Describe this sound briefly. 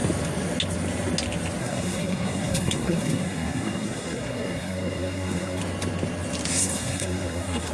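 Car cabin noise while driving: a steady low hum of engine and road, with a few faint clicks.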